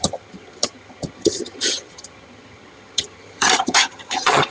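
Double-sided tape and a strip of patterned cardstock being handled and pressed down: scattered small clicks and short paper rustles, busiest in a cluster near the end.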